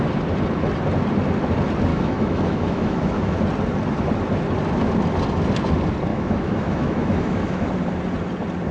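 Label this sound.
motorhome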